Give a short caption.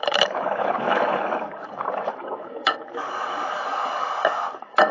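Scuba diver breathing underwater through a regulator.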